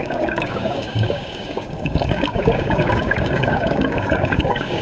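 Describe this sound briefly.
Scuba diver's exhaled bubbles and regulator breathing, heard muffled through an underwater camera housing.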